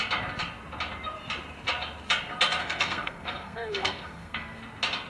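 Steel palisade gate rattling and clanking in irregular knocks, several a second, as a person climbs and shifts her weight on its bars.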